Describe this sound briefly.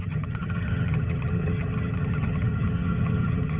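Trailmaster 150 XRX go-kart's GY6 150cc single-cylinder engine running under throttle as the kart drives over dirt.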